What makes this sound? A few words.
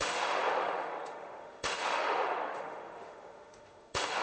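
gunshot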